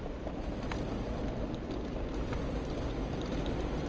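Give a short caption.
SUV driving on a gravel dirt road, heard from inside the cabin: a steady low rumble of engine and tyres with a crunching patter of gravel and scattered sharp clicks.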